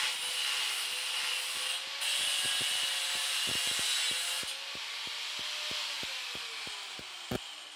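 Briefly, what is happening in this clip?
Handheld power tool running and being worked against metal parts, a loud scraping hiss over the motor's whine.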